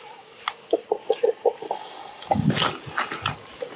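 A quick run of about six short pitched animal calls about a second in, followed by rustling and crackling of dry leaf litter with soft thuds.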